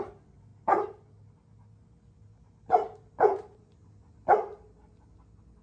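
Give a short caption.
A dog barking in seven short single barks.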